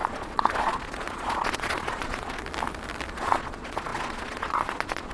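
Footsteps of a person walking at an even pace, close to the microphone, over a steady low background hum.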